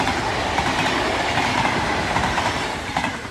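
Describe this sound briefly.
Dutch Railways (NS) double-deck electric passenger train passing close at speed, its wheels running on the rails.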